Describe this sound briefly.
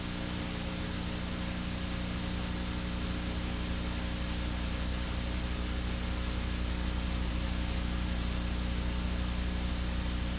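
Steady hiss with a low electrical hum and faint steady whine tones, unchanging throughout: the noise floor of a silent home movie's transfer, with no recorded sound of its own.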